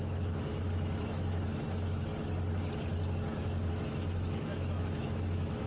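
Boat engine running steadily: a low drone with an even throb about twice a second.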